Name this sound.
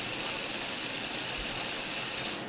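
water tap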